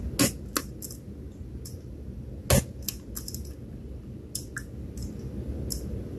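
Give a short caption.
Small metallic clicks and scrapes of a lock pick working the pins inside a pin-tumbler lock cylinder held under tension. The clicks come at irregular times, with a few sharper ones spread through.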